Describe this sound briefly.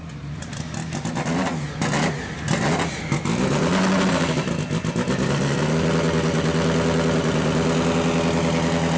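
Lancia Delta S4 rally car's engine running and being revved repeatedly in quick blips. Between the blips it holds spells of steady, raised idle.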